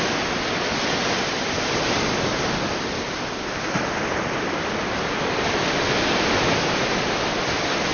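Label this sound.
ocean waves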